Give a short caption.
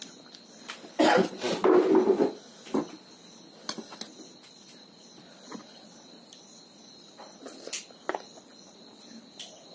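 Eating sounds: a metal spoon clinks and scrapes against a steel tin, a steel plate and a plastic bowl in scattered sharp clicks.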